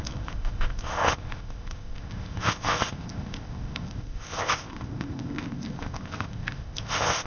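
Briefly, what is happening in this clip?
Someone eating saucy noodles with chopsticks: about six short, wet slurps as strands are sucked into the mouth, with chewing in between.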